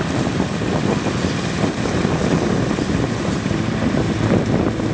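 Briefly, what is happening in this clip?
Tractor engine running with a hydraulic boom mower's cutting head spinning as it mows grass.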